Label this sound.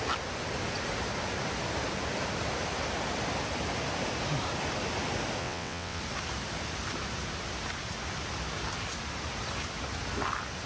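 water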